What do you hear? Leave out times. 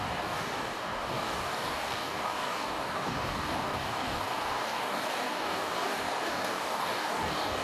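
Massey Ferguson 750 combine harvester working under full load through standing wheat: its engine, threshing drum and cutting gear running in a steady, dense mechanical din that grows slightly louder as the machine comes close.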